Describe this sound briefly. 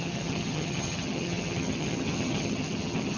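Steady hum of a boat's engine under way, with water washing along the hull.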